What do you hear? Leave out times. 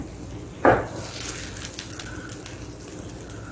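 Metal spoon scooping saucy, cheese-baked cauliflower out of a glass baking dish onto a small plate: a few sharp knocks and scrapes of spoon on dish and plate, with soft wet squishing.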